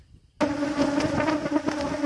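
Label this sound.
bee swarm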